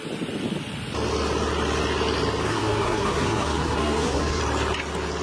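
An engine running steadily with a low, even hum, starting abruptly about a second in.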